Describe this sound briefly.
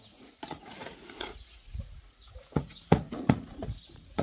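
A shovel mixing cement mortar in a metal wheelbarrow.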